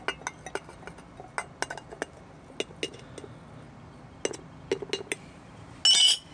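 Metal spoon clinking against an empty tin can as thermite powder is spooned in: a string of light, irregular taps. A little after five and a half seconds in comes one loud metallic clatter.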